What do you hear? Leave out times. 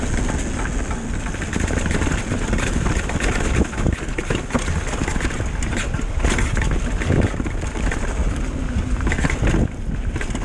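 Retro downhill mountain bike riding fast down a leaf-covered dirt trail: tyres rolling over dirt and fallen leaves, with the bike knocking and rattling over bumps and wind on the microphone.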